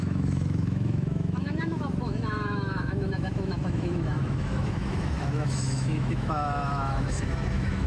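A man talking in short phrases over a loud, steady low rumble of motor-vehicle engine noise.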